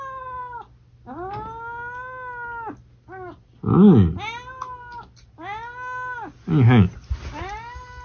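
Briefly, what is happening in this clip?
A domestic cat meowing over and over.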